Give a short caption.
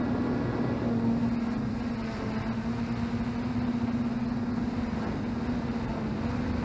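F450 quadcopter's brushless motors and propellers droning steadily as picked up by the onboard camera, a low hum with a higher whine above it that shifts slightly in pitch with the throttle.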